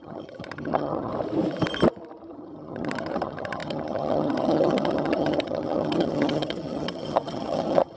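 Cyclocross bike ridden hard over rough off-road ground, heard from a camera mounted on the bike: continuous tyre and frame rattle and rumble, with sharp knocks from bumps a few times.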